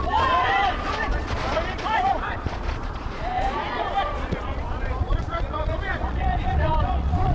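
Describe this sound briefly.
Distant shouts and calls of footballers on the pitch during play, short scattered cries rather than continuous talk.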